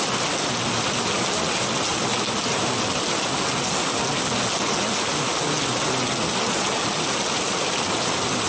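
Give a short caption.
Steady rain-like rushing noise, the masking bed of a subliminal affirmation track, with faint scattered ticks. It holds steady.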